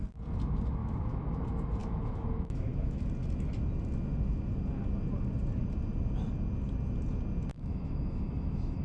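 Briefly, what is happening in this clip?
Joetsu Shinkansen train running at speed, heard from inside the passenger cabin: a steady low rumble and rush of running noise with faint high whining tones.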